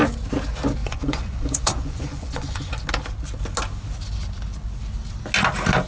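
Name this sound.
lock ring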